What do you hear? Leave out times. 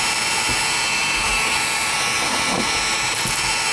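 Small handheld rotary mini drill running steadily with a high-pitched whine and hiss as it bores small holes through a thin plastic container, with a few faint knocks.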